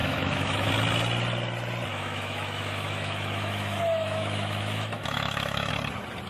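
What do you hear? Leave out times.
Tractor engine running with its pitch shifting up and down in steps.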